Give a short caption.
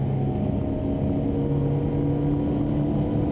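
Ford Escort Mk1 1100's small four-cylinder engine, heard from inside the cabin while driven hard on track.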